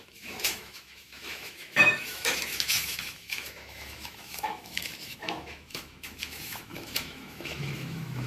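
Scattered small clicks and knocks of objects being handled, with one sharper knock about one and a half seconds in and a faint low hum from about seven and a half seconds in.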